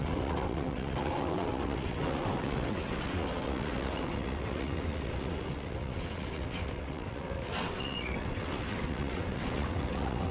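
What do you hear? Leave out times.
Long freight train of covered sliding-wall wagons rolling past: a steady rumble and clatter of wheels over the rails.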